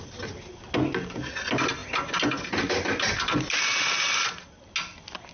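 Cordless electric ratchet backing out an inverter hold-down bolt: a run of sharp ratchet clicks, then a brief steady motor whir under a second long, about four seconds in, as it spins the bolt loose.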